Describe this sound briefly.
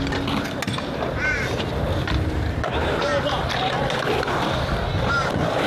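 Stunt scooter wheels rolling over the concrete of a skatepark bowl, with several sharp clacks of scooters hitting the concrete.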